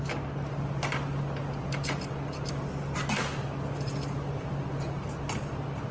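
Scattered metal clicks and clinks from a hand brake-line flaring tool being worked on a copper line, with the loudest knock about three seconds in, over a steady low hum.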